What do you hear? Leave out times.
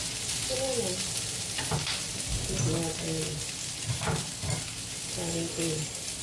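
Fatty meat and sliced onion sizzling steadily in oil in a nonstick frying pan, stirred with wooden chopsticks that click and tap against the pan several times.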